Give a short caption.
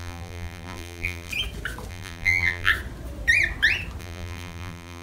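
Young Maltese puppies squeaking: a string of short, high-pitched squeaks, growing louder.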